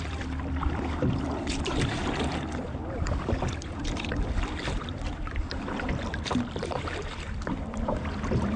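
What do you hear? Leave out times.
Kayak paddle strokes splashing and water lapping against a plastic sit-on-top kayak's hull, with scattered sharp knocks.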